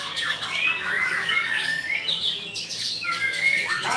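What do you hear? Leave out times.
Many caged songbirds singing at once, a dense overlapping chorus of rapid chirps, warbles and whistled phrases, with men's voices calling out over it.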